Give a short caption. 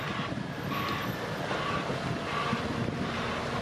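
DAF truck's diesel engine running as the tractor unit reverses with its tipper semi-trailer.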